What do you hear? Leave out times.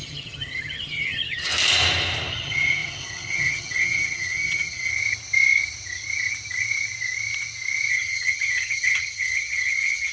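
Birds chirping.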